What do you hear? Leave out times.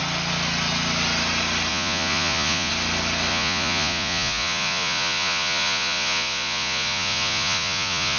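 Engine-driven blowing machine for bead cavity-wall insulation running steadily.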